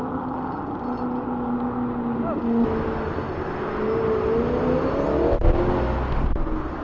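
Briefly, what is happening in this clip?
Car traffic on a city avenue: several cars pass one after another, their engines rising and falling in pitch as they accelerate and ease off.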